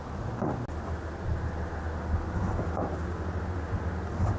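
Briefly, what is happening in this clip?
Kitchen knife knocking on a cutting board as a cucumber is sliced.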